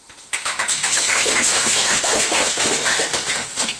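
Audience applauding, starting sharply about half a second in and dying down near the end.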